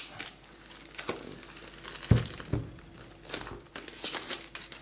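Plastic shrink-wrap being pulled off a cardboard game box and crumpled, crinkling in irregular bursts, with a dull knock a little over two seconds in.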